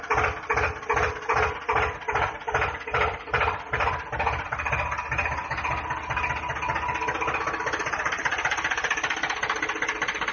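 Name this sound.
tractor engine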